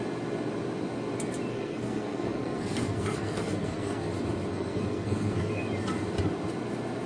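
A metal ruler and marking tool scratching and ticking lightly against a steel ammo can, a few small sharp ticks, over a steady fan-like background hum.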